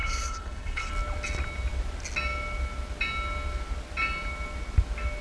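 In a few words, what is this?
bell buoy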